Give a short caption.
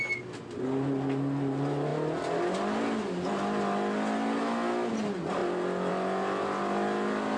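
Peugeot 205 rally car's engine heard from inside the cabin, pulled hard up through the revs and dropping back again and again with gear changes and lifts for corners.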